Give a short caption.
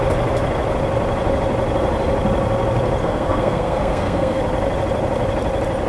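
Steady idling engine hum with a constant drone.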